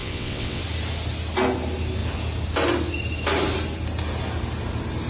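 Three sharp metal clanks with brief ringing, spaced about a second apart, over a steady low machinery hum in a metal fabrication shop. The sound cuts off abruptly near the end.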